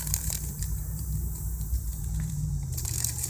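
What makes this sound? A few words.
cicada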